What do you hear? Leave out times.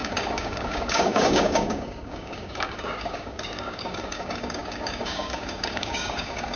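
Workshop machinery running steadily with a fast rattling clatter.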